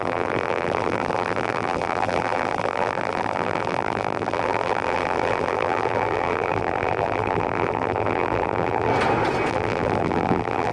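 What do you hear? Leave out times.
Erickson S-64 Air-Crane heavy-lift helicopter running steadily: a constant, loud rotor and engine noise with a thin steady high tone over it.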